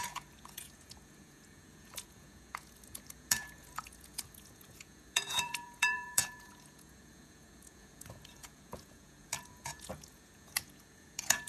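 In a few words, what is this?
tongs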